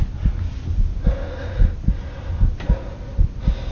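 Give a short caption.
A person's sharp, shaky breaths and gasps over a fast, uneven low thumping like a racing heartbeat, starting abruptly out of silence.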